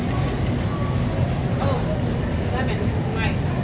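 Supermarket background noise: a steady low rumble, with faint voices of other shoppers.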